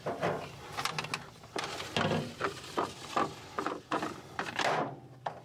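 Plastic water-softener filter housing being unscrewed and worked loose by hand: irregular knocks, clicks and rubbing of plastic on plastic.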